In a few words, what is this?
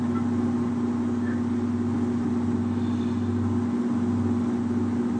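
room hum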